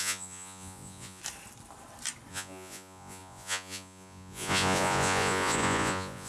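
A few light clicks and knocks, then a wooden sliding door of an old house rolling open along its track for about a second and a half near the end, the loudest sound here.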